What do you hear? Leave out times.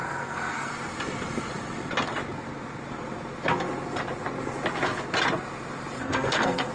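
JCB 3DX backhoe loader's diesel engine running steadily while the backhoe digs a trench.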